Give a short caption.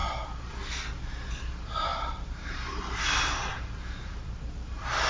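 A man breathing hard under exertion through a set of seated leg curls on a weight machine.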